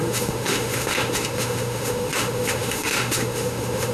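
Tarot cards being handled: a few irregular, light clicks of card against card, over a faint steady hum.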